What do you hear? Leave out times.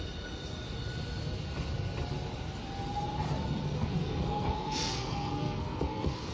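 Hiroden Green Mover APEX low-floor tram running past over station track and points, with a steady rumble and a high whine that glides slightly upward.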